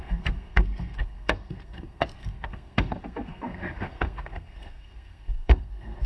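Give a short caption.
Blue Max squeegee worked over wet window-tint film on the inside of a car's rear glass, pushing out the water-and-baby-shampoo slip solution.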